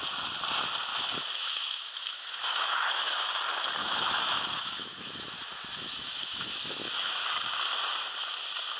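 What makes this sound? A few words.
skiing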